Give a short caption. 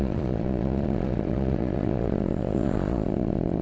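Honda CBR150R's single-cylinder engine running steadily while the bike is ridden along at speed, with road noise.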